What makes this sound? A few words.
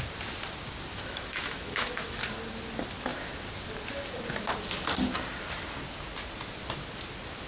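kitten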